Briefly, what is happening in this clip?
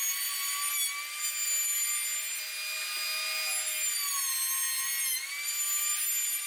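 Makita electric hand planer running and cutting across the face of a wide board: a steady high motor-and-cutterhead whine over the hiss of shaving wood. The pitch dips briefly as the blades bite harder.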